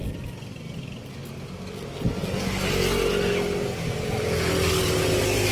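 A motor vehicle's engine running close by, getting louder from about two and a half seconds in and loudest near the end. A sharp click comes just before it builds.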